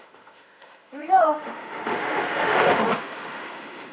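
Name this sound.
sled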